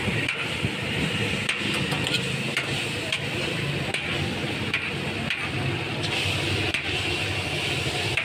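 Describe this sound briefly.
Busy roadside ambience of traffic with car horns, over the scrape and tap of a metal scoop on a flat steel tawa griddle of frying chicken.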